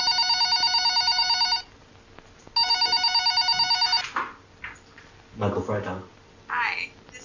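Corded desk telephone ringing: two trilling rings about a second apart, the second cut off as the handset is lifted. Speech follows from about halfway through.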